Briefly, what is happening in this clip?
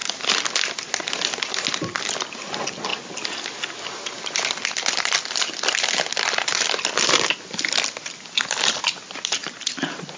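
Bubble gum chewed close to the microphone.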